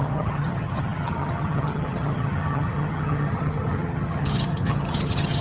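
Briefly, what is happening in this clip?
Backyard hens clucking softly as they forage.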